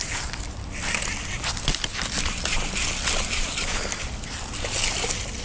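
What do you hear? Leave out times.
Wind rumbling on the microphone.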